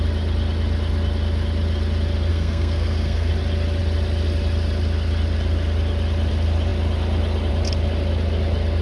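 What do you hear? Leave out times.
A steady low drone with a few faint constant tones riding above it, engine-like in character, at an even level throughout. No distinct firework bangs stand out.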